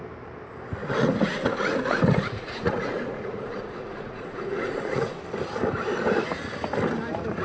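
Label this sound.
RC truck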